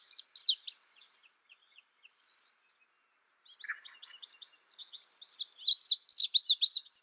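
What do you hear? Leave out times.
Indigo bunting singing.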